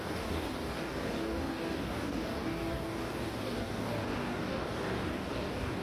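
Replica steam locomotive of the Hogwarts Express ride train standing at the platform, giving a steady rumble and hiss as steam vents from its chimney.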